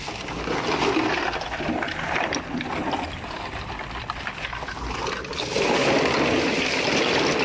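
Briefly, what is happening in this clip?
Aluminium cans clattering and tumbling as they are poured out of a plastic bag into a can-recycling machine, with the bag rustling.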